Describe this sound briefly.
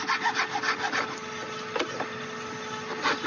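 Wooden frame saw cutting a clamped pine board by hand, in runs of quick back-and-forth strokes with short pauses between them.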